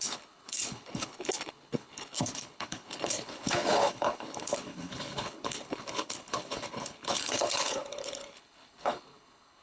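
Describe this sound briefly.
Irregular clicks, taps and rustles of hands handling a small plastic flower pot and craft materials on a table.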